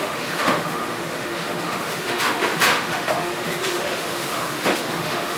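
A knife cutting and knocking on a wooden cutting board while braised pig's trotter is pulled apart, with four short sharp knocks, the loudest about two and a half seconds in, over a steady background hum.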